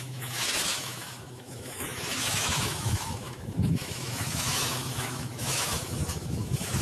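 A long-handled rake scraping and rustling dry leaves and twigs over dry ground, in repeated strokes every second or two.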